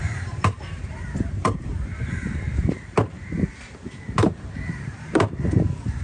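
A heavy knife chopping through fish: six sharp chops, about one a second.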